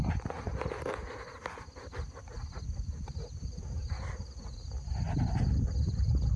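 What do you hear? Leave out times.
Wind and handling noise on a phone's microphone, with scattered knocks and taps, over a steady pulsing chorus of insects.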